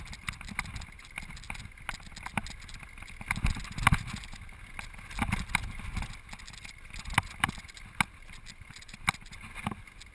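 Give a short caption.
Rocky Mountain Flatline downhill mountain bike rattling and clattering as it runs down a rocky dirt trail: chain, frame and suspension knocking over stones, with tyre noise on the gravel.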